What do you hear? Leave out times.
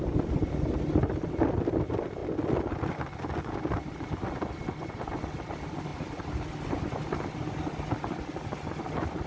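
Motorboat engine running at a steady pitch, with water and wind rushing past the hull, heard from inside the boat's cabin.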